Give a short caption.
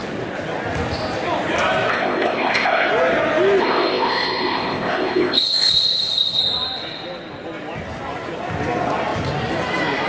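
Gymnasium crowd chatter with short high squeaks of sneakers on the hardwood court and a basketball bouncing.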